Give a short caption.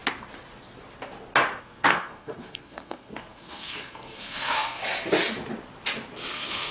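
Thin holographic nail-art transfer film being handled: a few scattered clicks.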